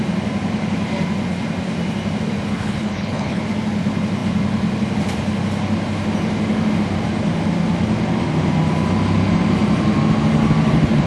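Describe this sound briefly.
Cummins ISL9 diesel engine of a NABI 40-foot transit bus running while the bus is under way.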